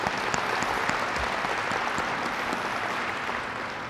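Audience applauding, many hands clapping in a steady patter that fades off toward the end.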